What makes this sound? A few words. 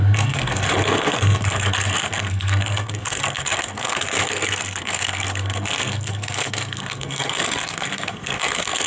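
snack packet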